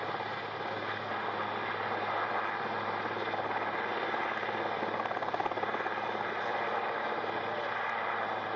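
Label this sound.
helicopter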